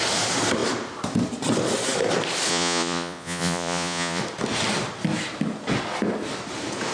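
Cardboard box rustling and scraping as it is handled and pushed aside, with scattered knocks and clicks.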